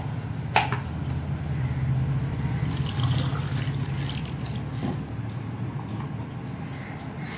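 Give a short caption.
Water being poured over sugar in a metal pan to make sugar syrup.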